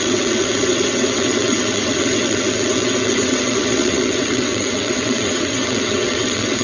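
Metal lathe running steadily while its tool turns down the outside diameter of a round bar. The sound stops abruptly near the end.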